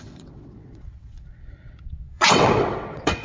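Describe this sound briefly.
Stoeger STR-9 9mm striker-fired pistol fired at a slow, aimed pace.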